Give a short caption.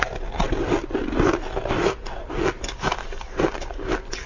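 Bar ice dusted with matcha powder being bitten and chewed, picked up close by a clip-on microphone: a dense run of sharp, irregular crunches and cracks as the ice breaks between the teeth.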